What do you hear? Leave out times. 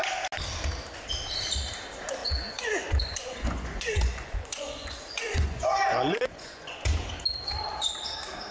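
Table tennis rally: the celluloid ball clicks sharply off the bats and the table many times, echoing in a large sports hall, with voices from the surrounding hall mixed in.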